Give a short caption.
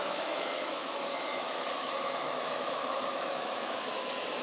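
Radio-controlled scale construction machines running: a steady whirring of small electric motors and hydraulic pumps, with a whine that wavers in pitch as the machines work.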